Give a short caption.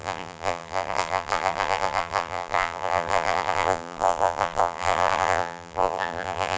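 Small screwdriver tip scratching and picking dried mud out of the Allen bolt heads on a worn Shimano SPD-SL cleat: runs of quick scraping clicks with a couple of short pauses.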